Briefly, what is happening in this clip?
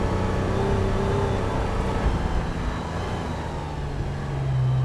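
A four-wheel drive's engine pulling up a soft-sand hill climb.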